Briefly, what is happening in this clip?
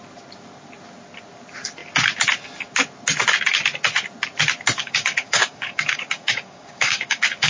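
Typing on a Compaq computer keyboard: rapid runs of key clicks in bursts.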